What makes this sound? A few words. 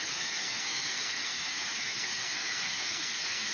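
dam spillway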